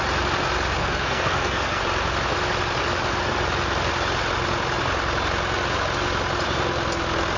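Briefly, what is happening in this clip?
Fordson County crawler bulldozer's engine running steadily under load as the machine pushes soil with its dozer blade.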